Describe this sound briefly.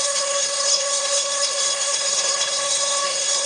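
DIYLILCNC desktop CNC machine cutting a cheese follower: its spindle motor runs with a steady high whine.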